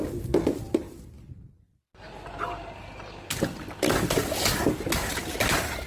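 Water balloons filled with coloured water hitting concrete from a height, bursting and splashing in a series of sharp splats. The sound drops out completely for a moment about one and a half seconds in, then several more bursts follow.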